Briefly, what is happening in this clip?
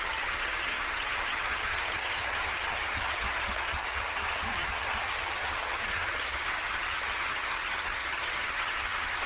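A large audience applauding, a dense, even clatter of many hands with a few sharper individual claps standing out.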